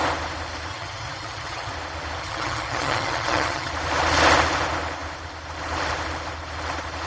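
Ocean waves breaking on a shore, a continuous wash of surf that swells and ebbs, with one louder wave breaking a little over four seconds in.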